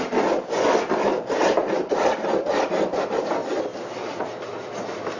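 Hand sanding of the wooden hull of a model flying boat: quick back-and-forth rubbing strokes, about three a second, growing softer about three and a half seconds in.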